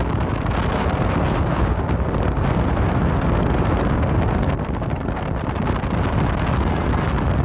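Wind buffeting the microphone of a moving off-road vehicle, a steady rushing noise over a low rumble.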